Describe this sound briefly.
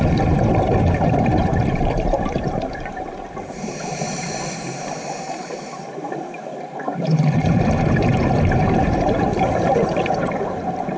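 Scuba diver's breathing through the regulator, heard underwater.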